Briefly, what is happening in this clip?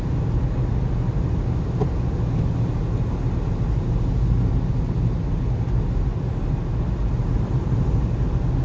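Car cabin noise at motorway speed: a steady low rumble of engine and tyres on the road.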